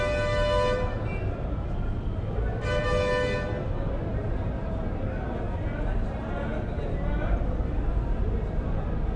ISBT Bus Station, Delhi
Station before I took my bus to Mcleod Ganj. Insanity of crowds and confusion.
New Delhi, Delhi, India, 25 July 2011